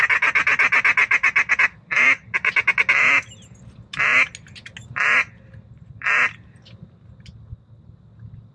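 Duck call blown close by: a fast run of rapid chattering notes, a short second burst, then three single drawn-out quacks about a second apart.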